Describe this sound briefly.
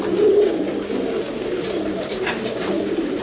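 A flock of fancy pigeons cooing in a continuous, overlapping murmur, with occasional faint clicks.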